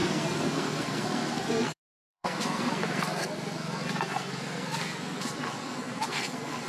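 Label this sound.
background noise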